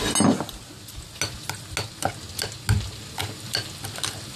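Metal spoon stirring a creamy sauce in a ceramic bowl, clinking against the bowl's sides about three times a second. A louder, longer noise comes about half a second in.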